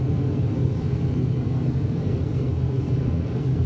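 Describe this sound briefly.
Steady drone of an ATR 72 turboprop's engines and propellers, heard inside the cabin as the airliner taxis after landing.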